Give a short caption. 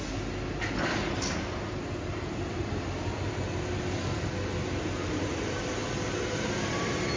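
Steady low mechanical rumble and hum of container-terminal machinery: a gantry crane handling a container and a tractor hauling a container on a trailer.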